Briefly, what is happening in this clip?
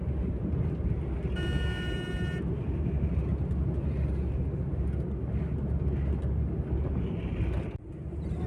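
Steady low rumble of engine and tyre noise inside a vehicle driving at highway speed, with some wind noise.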